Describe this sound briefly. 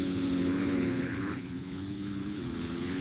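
Motocross bikes passing one after another, their engines revving and rising and falling in pitch as the riders accelerate.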